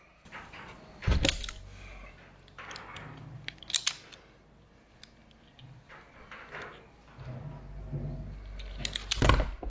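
Hands handling wires and a small plastic push-in wire connector on a workbench: light clicks and handling rustle, with two louder thumps, one about a second in and one near the end.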